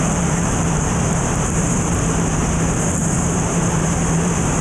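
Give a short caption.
Single-engine propeller airplane in cruise heard from a camera mounted outside on the tail: loud, steady wind rush over the microphone with a steady low engine and propeller hum beneath it.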